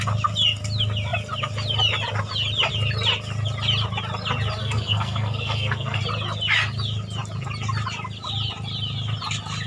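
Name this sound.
chicken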